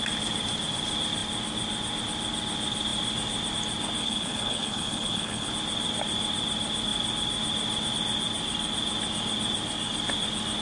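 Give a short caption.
Steady high chirring of night-time crickets.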